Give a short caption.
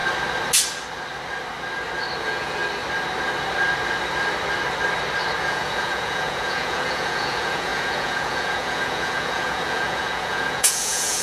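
Metrolink EMD F59PH diesel locomotive standing and running steadily.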